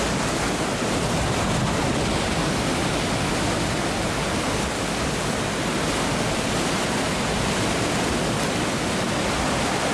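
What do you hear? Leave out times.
Sea surf breaking and washing over a rocky shore: a steady, unbroken rush of water.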